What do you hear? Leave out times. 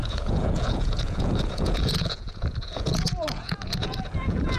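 Mountain bike descending a rough dirt trail at speed: wind buffeting the camera microphone, tyres over roots and dirt, and the bike rattling and clattering throughout.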